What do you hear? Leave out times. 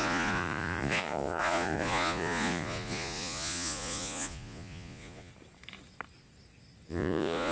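Tent door zip being pulled open in two long drags, each a rasping buzz whose pitch rises and falls with the speed of the pull, with one sharp click between them.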